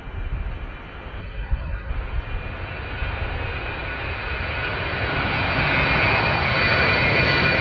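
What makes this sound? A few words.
jet airliner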